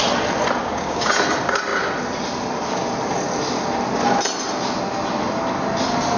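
Steady loud rush of a gas-fired glory hole burner while a glass piece reheats in it, with a few metal clinks of the steel blowpipe turning on its rest; one sharp click about four seconds in.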